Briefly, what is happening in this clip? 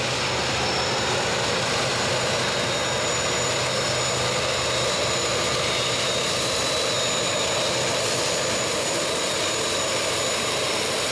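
Norfolk Southern diesel-electric freight locomotives running past, their engines making a loud, steady drone that grows as they come close.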